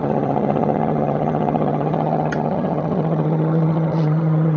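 DC motor-driven AC generator running with a steady hum whose pitch drops a little about two and a half to three and a half seconds in: the generator slows slightly under the load of a floodlight bulb. A faint click comes about midway.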